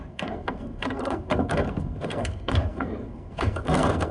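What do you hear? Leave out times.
Hard plastic parts of a ballot-box tabulator clicking, knocking and rattling irregularly as its power cord is fed around and its panels are handled, with a few sharper knocks standing out.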